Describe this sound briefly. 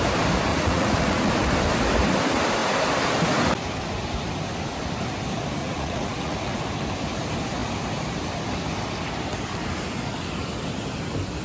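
Rushing floodwater of a muddy river swollen by typhoon rain, a steady loud rush of water.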